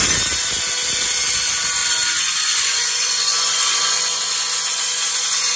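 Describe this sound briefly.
Yamasu YMS-110R handheld electric tile cutter, a 1050 W machine with a 110 mm cutting disc, running at full speed in a straight cut through ceramic tile.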